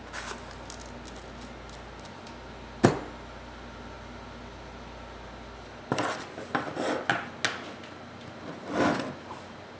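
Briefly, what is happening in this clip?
Metal grill parts and tools (steel skewers, a grill tool, a small metal grill) being set down one at a time on a wooden workbench.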